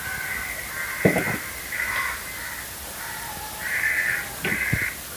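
Birds calling in the background, a string of short calls each about half a second long. A spoon knocks on the aluminium pressure cooker about a second in, and there are a few lighter clicks near the end.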